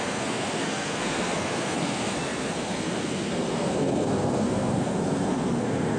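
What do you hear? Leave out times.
Ocean surf breaking on a sandy beach.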